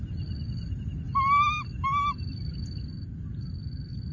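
Baby monkey calling twice, two short high-pitched cries about half a second apart, the first slightly longer. Behind them, steady high-pitched tones come and go.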